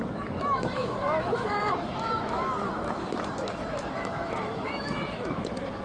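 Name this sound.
crowd chatter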